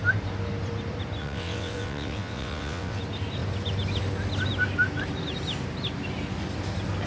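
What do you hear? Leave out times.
Baby chicks peeping: many short high peeps.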